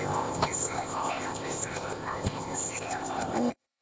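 Live sound of an amateur football match: players shouting to each other on the pitch, with a couple of sharp thumps of the ball being kicked and a fast, high-pitched chirping behind. The sound cuts out abruptly near the end.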